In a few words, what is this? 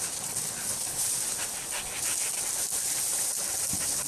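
dog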